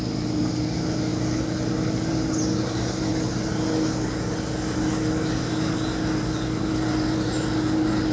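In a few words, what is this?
motor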